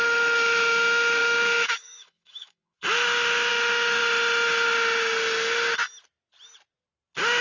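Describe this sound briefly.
Hercules brushless cordless hammer drill in hammer mode boring into a concrete cinder block with masonry bits: a steady high motor whine with the rattling chatter of the hammer action.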